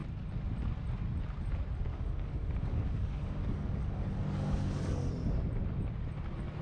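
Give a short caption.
Footfalls of a pack of marathon runners slapping on the road in a quick patter, over a steady low rumble of wind or vehicle noise.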